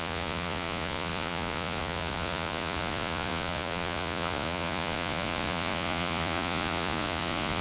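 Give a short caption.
Rushing water of a mountain waterfall's cascades.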